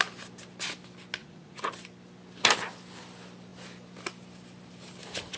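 Pages of a lined paper notebook being turned by hand: a string of short paper rustles and flaps, the loudest a little under three seconds in.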